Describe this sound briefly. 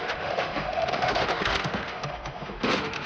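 Battery-powered Thomas TrackMaster toy engine running along plastic track, its small motor whirring under many sharp clicks and clatters as it rides over the tilting track pieces.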